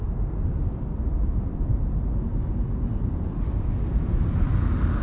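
Steady low rumble of wind buffeting the microphone outdoors. A few faint high chirping notes come in near the end.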